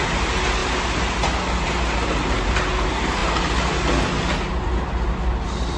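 Steady machinery running: a constant hiss over a faint low hum, with no separate knocks or strikes. The hiss thins briefly about five seconds in.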